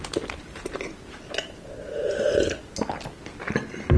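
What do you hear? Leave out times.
Close-miked chewing and crunching of chocolate-filled sandwich cookies.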